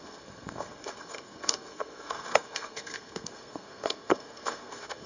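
Hands working at a sealed cardboard mailing box to get it open: an irregular run of scratches, clicks and taps on the cardboard and tape.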